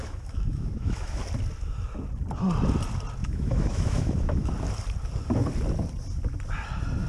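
Wading through shallow marsh water and flooded grass, with irregular splashing steps, under heavy wind rumble on the microphone.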